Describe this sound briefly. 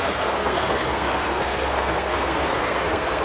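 A creek running: steady, unbroken rushing of flowing water.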